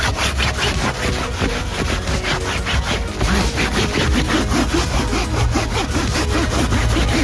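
Damp microfibre cloth scrubbed quickly back and forth over a fabric car seat, a rapid, even run of rubbing strokes as upholstery cleaner is worked into the cloth.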